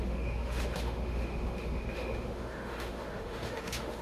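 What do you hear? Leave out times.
Swimming-pool water splashing and trickling as a cocker spaniel jumps in and swims.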